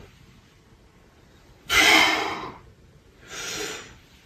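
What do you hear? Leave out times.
A man breathing hard in time with overhead dumbbell shoulder presses. There are three breaths.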